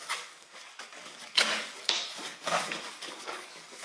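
Cardboard box flaps and a loose cardboard sheet being folded back and pulled aside, rustling and scraping in a string of irregular bursts, the louder ones in the middle.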